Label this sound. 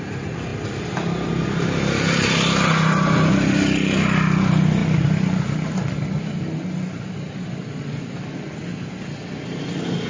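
shovel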